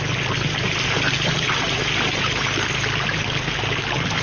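Water trickling and running steadily.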